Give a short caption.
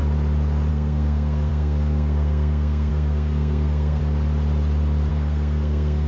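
Small boat's outboard motor running steadily under way, a constant low engine drone with water and wind noise.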